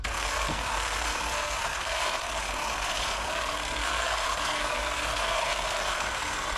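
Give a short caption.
Electric long-reach pole hedge trimmer running steadily as it cuts through a hedge.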